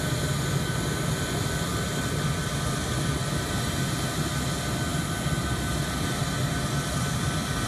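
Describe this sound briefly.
Jet turbine running steadily at an F-4E Phantom's engine start: a loud, even roar with a steady high whine over it and no change in pitch.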